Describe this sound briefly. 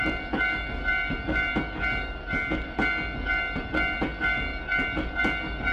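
Japanese railway level-crossing warning bell ringing with rapid, evenly repeated "kan-kan" strikes, over the rumble and wheel clatter of trains passing through the crossing.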